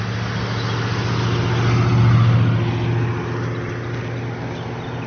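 A truck driving past: a steady engine hum with tyre noise that grows to its loudest about two seconds in, then fades away.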